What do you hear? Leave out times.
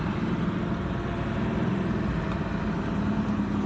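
Car engines running hard under acceleration, heard from inside the cabin of a 1966 Chevrolet racing a Holden Commodore VE with a 6.0-litre V8. The engine note holds steady.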